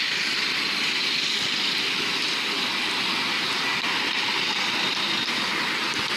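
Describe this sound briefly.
Steady outdoor background hiss.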